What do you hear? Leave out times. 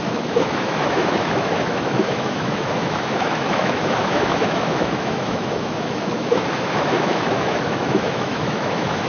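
Water lapping.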